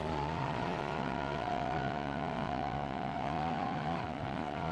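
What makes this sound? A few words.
truck engine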